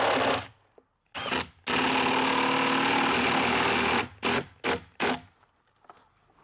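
Power drill driving mounting screws: a few short trigger blips, then a steady run of about two seconds, then three quick blips as the screw is snugged down.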